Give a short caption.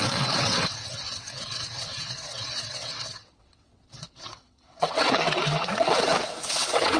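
Hand ice auger boring a hole through river ice.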